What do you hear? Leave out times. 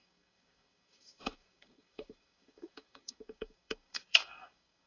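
About a dozen sharp, irregular clicks and taps of computer-desk handling, such as mouse or keyboard clicks.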